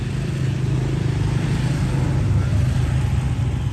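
Motor vehicle engine running as it passes, a steady low rumble that swells about two to three seconds in and then eases.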